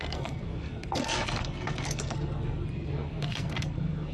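A serving spoon clinking and scraping against a ceramic plate as crab salad, with pieces of hard blue crab shell, is spooned onto it. The clicks come in about four short clusters.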